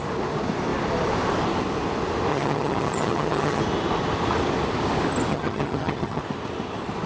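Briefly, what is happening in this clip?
Passenger train coaches rolling past: a steady rumble and rattle of wheels on the rails.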